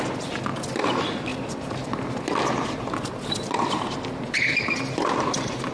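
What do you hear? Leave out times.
Tennis rally on a hard court.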